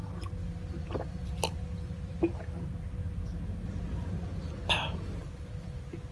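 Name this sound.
rooster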